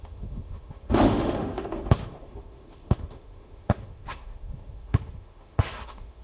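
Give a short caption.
A basketball bouncing on an asphalt court, with sneaker steps: sharp, irregular thuds.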